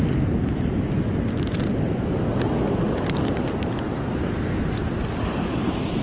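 Ocean surf breaking on a sandy beach, a steady rush mixed with wind buffeting the microphone. A few faint clicks stand out between about one and a half and three seconds in.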